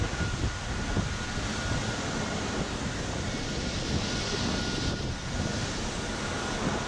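Steady rush of wind and rough sea on an open fishing boat, with the boat's engine running underneath and a thin steady whine.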